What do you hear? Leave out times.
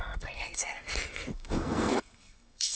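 Hands swirling and pumping over the foam cover of a Blue Yeti microphone: close, muffled rubbing with soft thumps.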